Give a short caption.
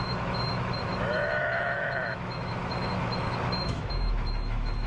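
School bus diesel engine running at idle.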